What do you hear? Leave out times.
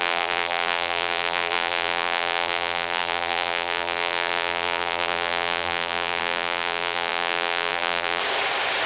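A long train of O scale model freight cars rolling past on the track: a steady, even rolling noise of many wheels on the rails.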